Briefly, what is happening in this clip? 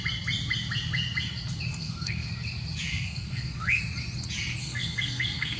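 Birds chirping and trilling again and again, with short rapid trills and quick rising calls, over a steady high-pitched whine and a low steady rumble.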